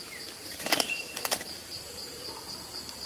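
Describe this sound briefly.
Steady, evenly pulsing high chirr of insects in woodland.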